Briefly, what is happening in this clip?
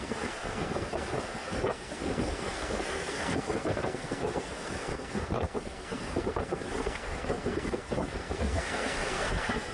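Hurricane-force wind with wind-driven horizontal rain, howling and gusting without let-up and buffeting the microphone.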